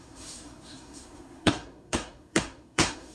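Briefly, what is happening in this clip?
Plywood panel being pushed and knocked up into place by hand.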